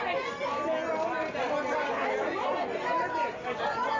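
Several voices talking and calling over one another: press photographers shouting to a model for poses.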